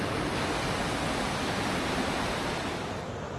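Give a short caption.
Rushing river water: a fast, shallow rainforest stream pouring over rocks, a steady rush.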